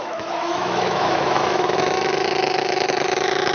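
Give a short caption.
The turbocharged Toyota 1JZ straight-six in a BMW E36 drift car, revving hard in repeated rising sweeps while the car drifts, with many sharp cracks and pops.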